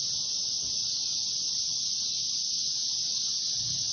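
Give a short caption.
A chorus of late-summer cicadas making a steady, loud, high-pitched drone.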